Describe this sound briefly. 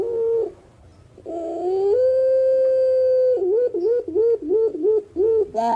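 Female puter pelung dove (Barbary dove, Streptopelia risoria) cooing.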